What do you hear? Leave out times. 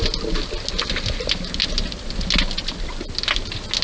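Underwater ambience picked up by a camera in its housing.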